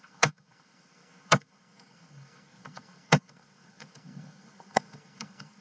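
Computer keyboard keys pressed one at a time, a handful of sharp single clicks at irregular spacing that come closer together near the end, over a faint low hum.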